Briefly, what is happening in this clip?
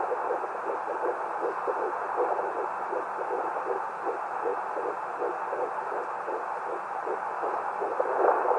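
Fetal heartbeat through the speaker of a Hi-bebe (Bistos) handheld ultrasound fetal Doppler: a fast, rhythmic whooshing pulse at about 157 beats a minute, the heart of a fetus at 10 weeks 6 days.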